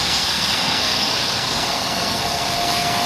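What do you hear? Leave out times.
Airbus H135 P3 helicopter with its two Pratt & Whitney PW206B3 turboshaft engines running on the ground, main rotor turning.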